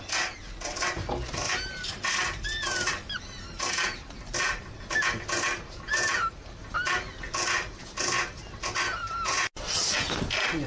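Bamboo rat gnawing on split bamboo: a steady run of crisp crunching bites, about two a second, with a few short high chirping squeaks over it.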